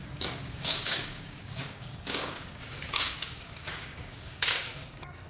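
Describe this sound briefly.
Floor-tile laying work.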